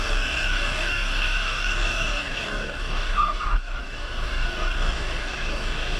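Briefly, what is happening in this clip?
Kart engine running hard through a racing lap, heard from the driver's seat.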